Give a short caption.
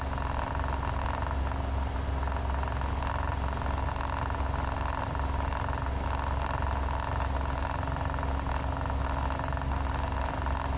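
Light aircraft's engine and propeller running steadily at climb power, a constant drone heard from inside the cockpit.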